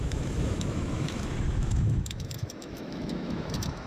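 Wind buffeting the microphone, then from about two seconds in a run of sharp metallic clicks: trad climbing gear (nuts and carabiners on a harness rack) clinking and jangling as it is handled.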